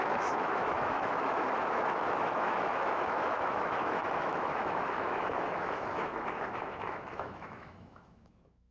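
A large auditorium audience applauding, many hands clapping steadily together, then fading out about seven and a half seconds in.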